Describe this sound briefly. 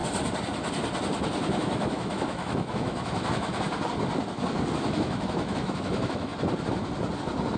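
Steam-hauled heritage passenger train in motion, heard from an open carriage window: steady running noise of the coaches with a rapid patter of small clicks from the wheels on the track.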